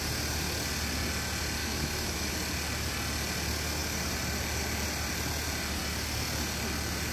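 Steady background noise: a constant low hum with an even hiss over it, unchanging throughout.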